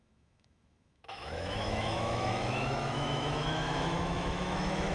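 Cheerson CX-20 quadcopter's brushless motors starting about a second in, the propellers spinning up and running steadily. Heard close from the drone's own camera as a loud whine of several tones over rushing noise.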